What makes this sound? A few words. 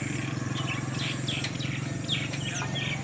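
bird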